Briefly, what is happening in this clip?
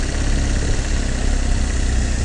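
Motorcycle engine running steadily under way through city traffic, with wind and road noise rushing over the bike.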